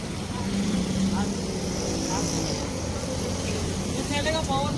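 Steady low rumble of a motor vehicle's engine amid street traffic noise, with a person's voice briefly near the end.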